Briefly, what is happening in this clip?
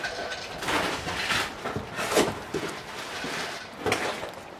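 Cardboard and plastic packaging rustling and crinkling, with scattered knocks and scrapes, as a boxed turbocharger is dug out of a large shipping carton and lifted out. The sounds are irregular.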